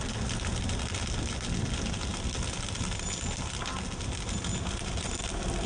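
Dry grass and brush burning, crackling with irregular sharp pops over a low rumble.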